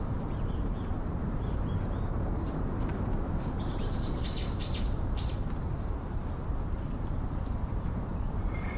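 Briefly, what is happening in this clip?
Small birds chirping in short high notes, scattered throughout, over a steady hiss.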